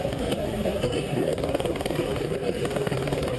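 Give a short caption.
Sodi RT8 rental kart's four-stroke engine, recorded onboard, its pitch rising and falling again and again as the driver accelerates out of corners and lifts into them.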